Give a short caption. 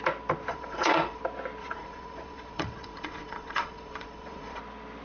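Stepper motor driving the rose engine lathe's spindle slowly, a steady faint whine.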